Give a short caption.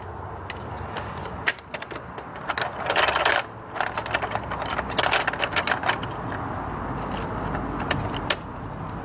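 Irregular plastic clicks and rattles of a Nerf Havok Fire EBF-25 belt-fed blaster being handled and worked on to clear a jam, in scattered clusters.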